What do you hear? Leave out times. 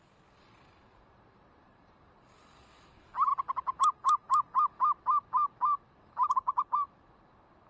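Zebra dove (merbuk) cooing loudly in rapid staccato notes.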